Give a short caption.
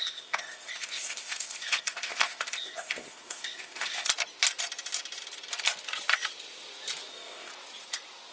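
Plastic packaging crinkling and rustling as small plastic parts are unwrapped, with many light clicks and clacks of the parts being set down on a glass tabletop.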